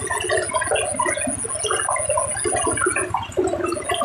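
Water splashing and sloshing in many small, irregular splashes.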